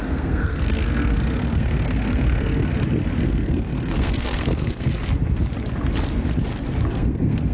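Riding noise on a bicycle: a steady low rumble of wind on the microphone together with tyre and road noise, with scattered small clicks and rattles.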